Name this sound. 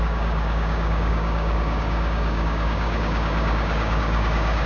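truck engine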